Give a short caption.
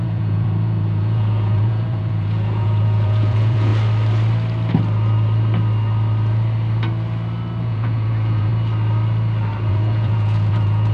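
JCB 3DX backhoe loader's diesel engine running steadily while the backhoe digs wet clay and loads it, with a few sharp knocks from the bucket.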